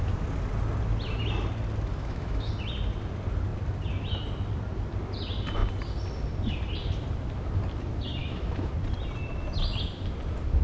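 Mountain bike rolling fast over a dirt forest trail: a steady low rumble of tyres and movement on the mic, with short high-pitched chirps repeating about once a second.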